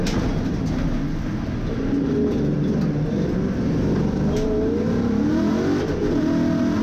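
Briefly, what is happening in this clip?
A race car's engine heard from inside the cabin, revving hard and dropping back again and again as it shifts gears and lifts for corners during a lap.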